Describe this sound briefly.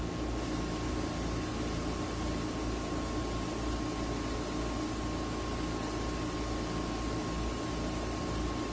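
Drum-type blower machine for odour-removal treatment running steadily: a continuous rushing of air with a thin, steady whine.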